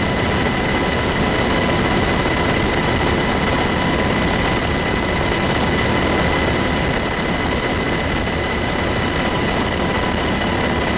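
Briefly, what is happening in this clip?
Helicopter in steady cruising flight: a constant engine and rotor noise with a high, steady whine over it.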